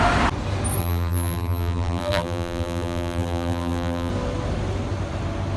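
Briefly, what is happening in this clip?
Melbourne trams at a platform stop.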